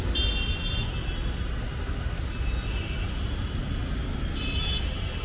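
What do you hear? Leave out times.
Road traffic on a busy city street: a steady low rumble of passing vehicles, with short high-pitched tones breaking in a few times.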